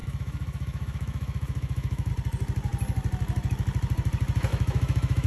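Yamaha NMAX v2 scooter's single-cylinder four-stroke engine idling through an aftermarket exhaust pipe: a steady, rapid, even thumping that grows slightly louder toward the end.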